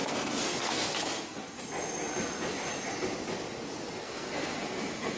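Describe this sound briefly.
Electric train rolling past close by, steady rolling noise with a rapid clickety-clack of wheels over rail joints, loud for most of the time. It drops off abruptly to the quieter, steady rumble of another train moving slowly on the tracks.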